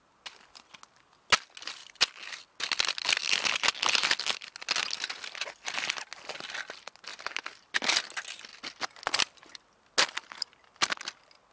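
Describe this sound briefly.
Rigger work boots stomping on a collectible Mercedes model car on gravel: its plastic body and parts crack, snap and crunch apart.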